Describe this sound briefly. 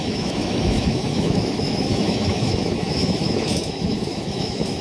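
Steady rumble of wind and sea surf with no let-up, and a few faint clicks.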